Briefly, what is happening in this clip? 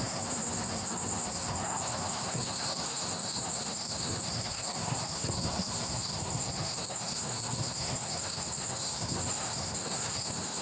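Steady high-pitched chorus of insects.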